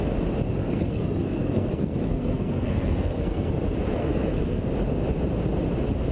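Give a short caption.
BMW F650GS motorcycle riding at a steady road speed: constant wind rush on the microphone with the engine running underneath.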